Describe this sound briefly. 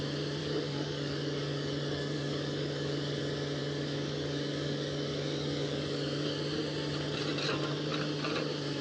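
Komatsu hydraulic excavator's diesel engine running steadily at high revs while digging dirt, with several sharp metallic knocks scattered through it.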